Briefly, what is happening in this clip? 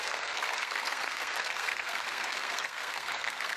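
A large seated audience applauding, loud and steady throughout.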